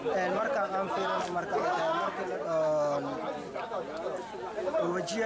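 A man speaking, with other voices chattering behind him.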